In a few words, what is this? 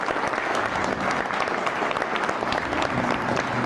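applause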